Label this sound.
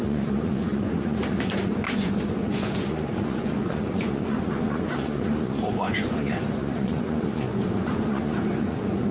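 background rumble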